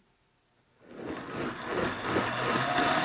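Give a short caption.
Countertop blender pureeing a thick load of roasted tomatoes, chilies, tomatillos and chicken stock.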